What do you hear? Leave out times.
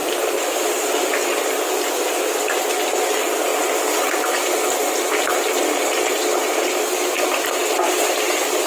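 Thinly sliced potatoes deep-frying in hot oil in a stainless steel pot: a steady bubbling sizzle dotted with many small crackles and a few louder pops.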